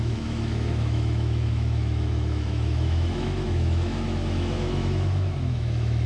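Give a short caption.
A thump.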